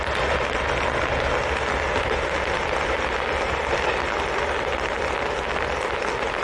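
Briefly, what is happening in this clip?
Steady rain with a dense spatter of drop ticks.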